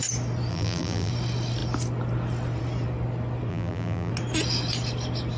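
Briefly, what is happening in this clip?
A few faint clicks and taps of a thin metal blade against a hard work surface as small clay letters are lifted and set down.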